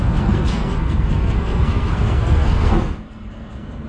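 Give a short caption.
Car and traffic noise.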